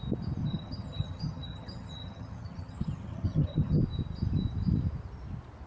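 Irregular gusts of wind rumbling on the microphone, with small birds chirping a short high call over and over.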